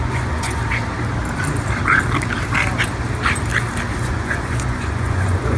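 A French bulldog puppy and a dachshund play-wrestling, with short high-pitched dog noises every half second or so, over a steady low rumble.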